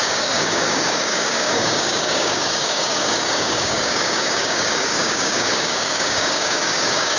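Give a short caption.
STARQ ST2400U electric pressure washer running and its water jet spraying, rinsing foam and detergent off a scooter.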